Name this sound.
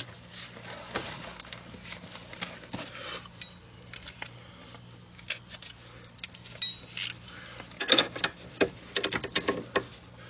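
hand tools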